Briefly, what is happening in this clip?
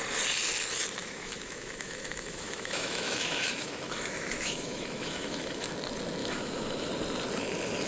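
Beef sizzling and spitting in a hot Trangia frying pan alongside onions, garlic and asparagus, with occasional clicks of metal tongs against the pan.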